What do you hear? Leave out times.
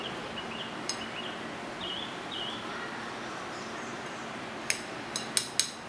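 Silicone spatula working chicken in a glass bowl.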